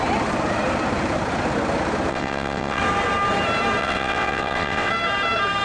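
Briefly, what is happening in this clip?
Parade vehicles passing slowly with engine noise and crowd chatter.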